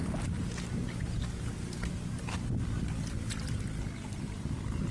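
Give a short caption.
Water sloshing and splashing in shallow water as a cast net is hauled in and gathered by hand.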